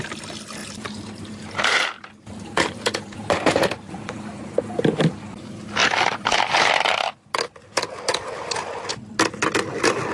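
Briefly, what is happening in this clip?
Billiard balls and Dragon Ball replica balls rolling and clacking down a wet wooden marble run, knocking against each other and the rails, with running water and splashes as they drop into a tub. A dense, fast clatter that breaks off and restarts several times.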